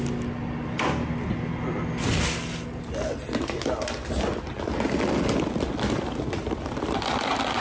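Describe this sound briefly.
Kitchen handling clatter and knocks.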